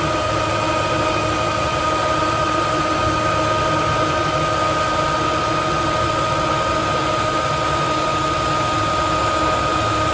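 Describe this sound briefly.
A few clicks and knocks of handling.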